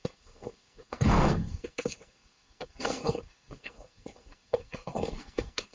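Spatula pressing and scraping macaron batter against the sides of a stainless steel mixing bowl in irregular strokes, the loudest about a second in. It is the press-in folding stage of macaronage, deflating the batter.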